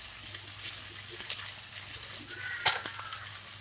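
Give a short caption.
Stir-fried vegetables and freshly added boiled noodles sizzling steadily in a frying pan, with a few faint clicks.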